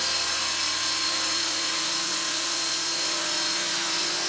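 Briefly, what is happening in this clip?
Esky King electric radio-controlled model helicopter.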